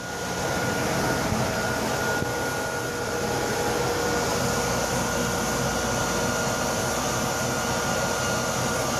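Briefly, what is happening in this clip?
Whitewall grinding rig running: a tire spins on a machine while a grinder cuts into the rubber sidewall to expose the white stripe.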